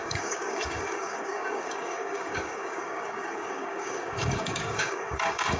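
Low room noise with faint handling of raw potatoes on a plastic plate, and one brief, sharper sound near the end.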